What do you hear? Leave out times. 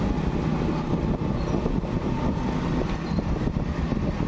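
Steady road and wind rumble from riding in traffic.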